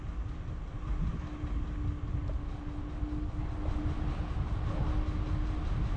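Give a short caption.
Moving vehicle.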